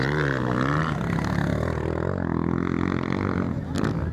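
230 cc motocross bike engines running on the track, their pitch wavering up and down, dipping and rising again as the throttle is worked. A sharp click sounds near the end.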